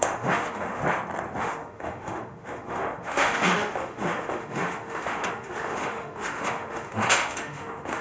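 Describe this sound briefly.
Compound-action tin snips (aviation-style metal sheet cutter) cutting through thin galvanized steel sheet: a long run of crunching and crackling as the blades shear the metal.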